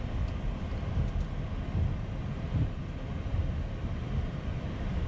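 Steady low rumble and hiss inside a Boeing 737-800 flight deck as the airliner taxis.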